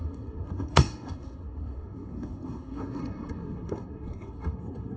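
Strap clip on a Yeti M12 backpack cooler snapping shut with one sharp click about a second in, followed by quiet rustling and a few light ticks as the strap and cooler are handled.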